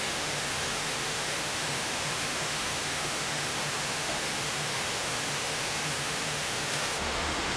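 Steady hiss of a quiet room through the microphone, with a faint low hum that stops shortly before the end.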